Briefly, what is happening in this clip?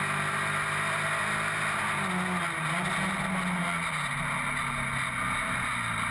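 Open-wheel single-seater race car's engine at full racing load, recorded from the car itself. Its pitch climbs and falls several times as the driver shifts gears and lifts for corners.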